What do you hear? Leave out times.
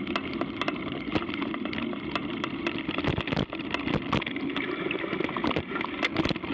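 Mountain bike riding over a rough dirt trail, picked up by an action camera's microphone: a steady rumble of tyres on dirt, with frequent sharp knocks and rattles as the bike goes over bumps.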